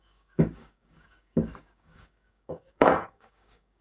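Wooden rolling pin rolling out dough on a table, giving several separate dull knocks about a second apart, the loudest about three seconds in.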